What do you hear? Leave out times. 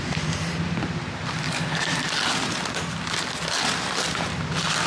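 Newspaper wrapping crumpling and crinkling as it is cut open and pulled off a plant, in dense, irregular crackles.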